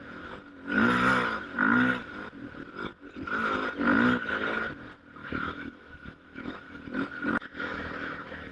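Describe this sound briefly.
KTM off-road motorcycle engine revving up and falling back again and again, with frequent knocks and clatter from the bike over rough ground.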